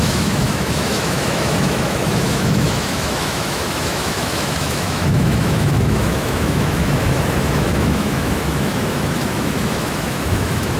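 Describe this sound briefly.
Steady rain with thunder rumbling low.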